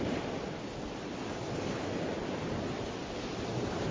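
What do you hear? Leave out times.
Water lapping at a dock with wind buffeting the microphone.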